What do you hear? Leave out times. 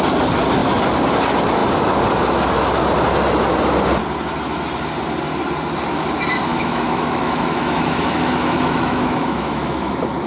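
Heavy diesel trucks pulling away and passing close by, with engine and tyre rumble.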